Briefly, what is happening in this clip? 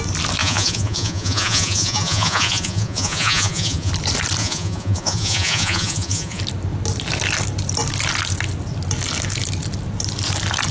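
Wet squelching of a bare hand kneading and turning raw chicken pieces in an oily spice marinade in a stainless steel bowl, in quick, irregular squishes. A steady low hum sits underneath.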